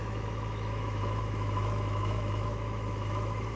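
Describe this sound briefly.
Diesel engine of a JCB 3DX backhoe loader idling steadily, an even low hum.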